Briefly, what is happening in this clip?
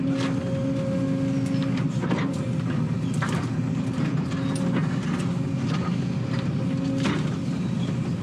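Excavator's diesel engine running under load, heard from the cab, with a pitched whine that comes and goes as the hydraulics work the boom and bucket. Over it come repeated sharp cracks and snaps of branches, roots and stumps breaking as the bucket tears up brush.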